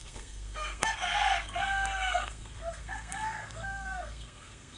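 A rooster crowing once, starting about a second in and ending on a drawn-out note, followed by a run of short calls.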